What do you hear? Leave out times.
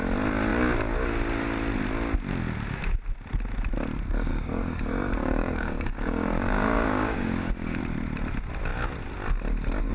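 Motocross dirt bike engine revving hard during a race, its pitch climbing and dropping again and again as it accelerates and eases off, with a few brief gaps in the engine sound.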